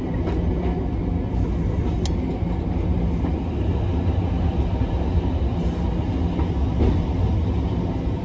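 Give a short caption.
Hiroshima Electric Railway 1900-series tram (a former Kyoto city tram) running along its line: a steady low rumble of wheels on rail and running gear, with a few light clicks.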